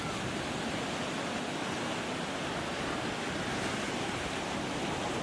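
Surf breaking and washing up a sandy beach: a steady rush of foaming water.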